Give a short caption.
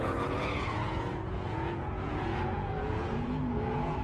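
Pickup trucks doing burnouts: engines revving hard in repeated rising runs while the spinning rear tyres squeal steadily.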